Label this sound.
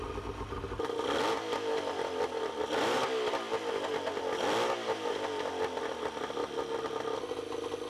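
outboard motor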